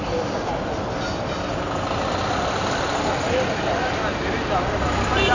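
Steady street traffic noise mixed with indistinct crowd voices, with a short higher-pitched tone just before the end.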